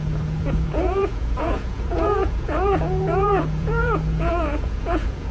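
Newborn Labrador puppies whimpering while nursing: a run of short squeaky cries, about two a second, each rising then falling in pitch.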